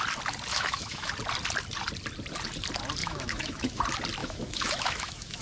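Shallow water splashing and sloshing as hands grab at a fish among the weeds, in irregular splashes, loudest at the start and near the end.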